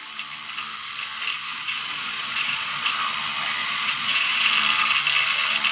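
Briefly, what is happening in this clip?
Two electric toothbrushes running in mouths during brushing.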